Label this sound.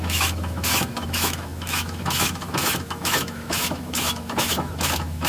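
ratchet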